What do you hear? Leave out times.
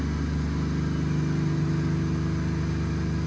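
Chevrolet pickup's 4.8-liter LS V8, fitted with a Truck Norris camshaft, headers and a single 3-inch exhaust, running at a steady engine speed on a chassis dyno. The engine note holds constant without revving.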